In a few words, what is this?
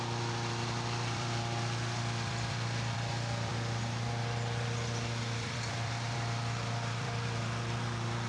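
motor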